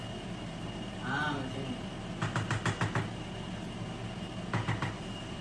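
A cooking utensil knocking and clinking against a stainless-steel saucepan on the hob, in a quick rattling cluster midway and a shorter one near the end, over a steady hum.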